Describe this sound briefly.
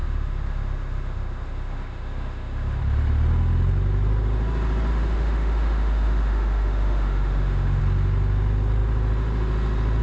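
Toyota MR2 Spyder's 1.8-litre four-cylinder engine running under load on a steady climb.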